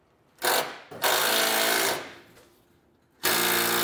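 Power driver spinning a socket extension to drive a self-tapping screw up into a truck's steel frame rail, in short runs: a brief burst about half a second in, a run of about a second, then a longer steady run starting near the end.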